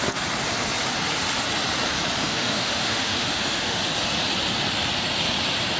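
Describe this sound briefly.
Several pyrotechnic colour flares burning together with a steady hiss.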